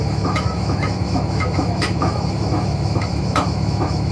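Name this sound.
cutlery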